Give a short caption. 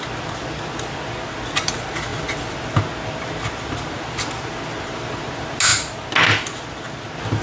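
Sealed plastic AC adapter case being pried apart with a plastic pry tool: scattered sharp snaps and clicks as the sealed seam gives way.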